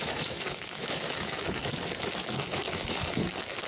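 Zip-top plastic bag crinkling as hands handle it, with dried soil shifting inside, a dense run of small crackles and a soft thump about three seconds in.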